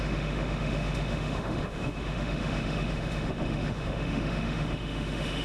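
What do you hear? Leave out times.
Diesel locomotive engines idling with a low, steady rumble.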